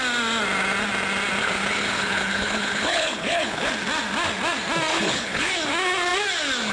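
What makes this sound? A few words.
RC car engine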